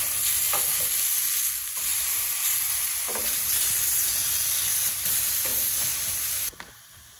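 Sliced zucchini sizzling in a frying pan on a propane camp stove, with a few light clicks as a utensil turns the pieces. The sizzling cuts off suddenly about six and a half seconds in.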